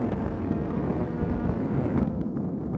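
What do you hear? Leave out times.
Parrot Disco fixed-wing drone's brushless electric motor and propeller buzzing in flight, its pitch wavering up and down, over heavy wind rush on the onboard microphone.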